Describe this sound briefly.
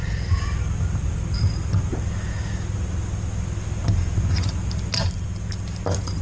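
Scattered small metallic clicks and taps of circlip pliers working the clip on a brake master cylinder's pushrod, over a steady low hum.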